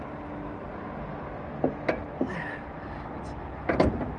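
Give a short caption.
Knocks and clicks of work on a Land Rover Defender's engine as the cylinder head is taken off, over a steady low hum.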